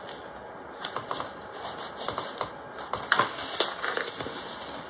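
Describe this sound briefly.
Waterproof canvas being handled, folded and pressed into place by hand: scattered soft, irregular clicks and light rustles.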